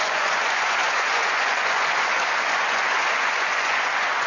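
Large audience applauding, a dense and even clapping at a steady level.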